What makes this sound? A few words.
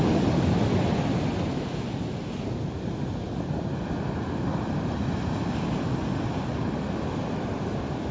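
sea waves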